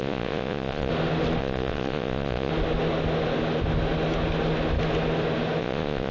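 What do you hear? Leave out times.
A steady mechanical hum, with a few soft knocks from a plastic wrestling action figure being handled in a toy ring.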